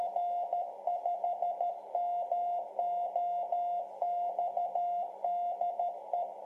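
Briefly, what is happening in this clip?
Morse code (CW) beeping from a ham radio transceiver on the 30-metre band. First comes the clean keyed sidetone of the operator's own sending.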